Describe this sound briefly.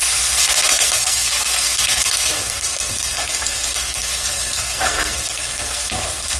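Sliced garlic and green chili sizzling in hot oil in a nonstick wok.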